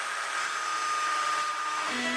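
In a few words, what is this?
router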